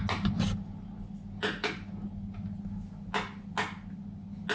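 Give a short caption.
Quinetic wireless light switches being pressed, giving a series of short sharp clicks, several in quick pairs.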